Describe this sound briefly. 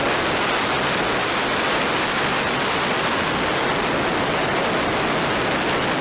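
Helicopter rotor and turbine noise mixed with rushing wind, steady and loud, heard from aboard the filming helicopter.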